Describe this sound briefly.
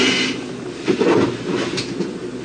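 Kitchen clatter: about five separate knocks and clanks of dishes and containers being handled.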